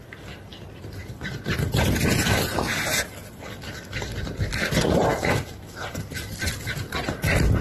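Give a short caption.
Small dogs playing on grass, with dog sounds in between rustling and clicking noises.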